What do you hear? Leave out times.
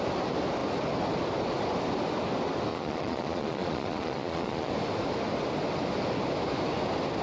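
Distant ocean surf breaking on a rocky shore below a cliff.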